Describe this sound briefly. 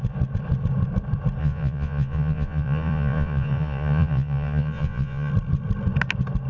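Steady low rumble of wind buffeting a handlebar-mounted camera's microphone while cycling, with rattle and clicks from road vibration through the bicycle and mount.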